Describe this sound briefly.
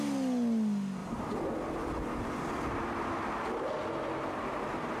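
Lamborghini Aventador's V12 through a Novitec exhaust passing by.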